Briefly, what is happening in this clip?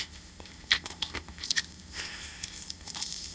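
Close-up biting and chewing of crispy fried soy chicken: scattered crunches of the fried coating and wet mouth clicks at an irregular pace, with a few louder crunches.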